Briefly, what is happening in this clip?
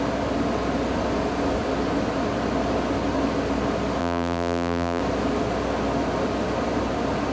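A steady machine-like hum with a few held tones over an even hiss, unchanging throughout.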